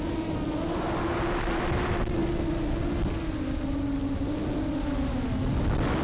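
FPV quadcopter's electric motors and propellers whining, heard through the onboard action camera, the pitch drifting up and down with throttle. A louder rushing surge comes about half a second in, and another near the end as the throttle is punched.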